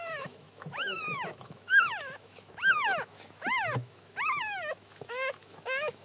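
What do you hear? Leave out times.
Newborn Shetland sheepdog puppy crying.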